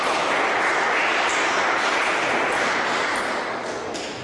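Spectators clapping after a table tennis point. The clapping starts suddenly and fades over about four seconds. A single sharp click comes near the end.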